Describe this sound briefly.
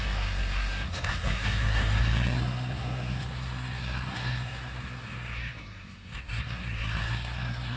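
Kubota tractor's diesel engine running under load as its front dozer blade pushes soil, the engine speed dipping and picking up again several times.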